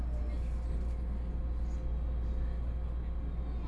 Keelung, Taiwan - On the train
Keelung City, Taiwan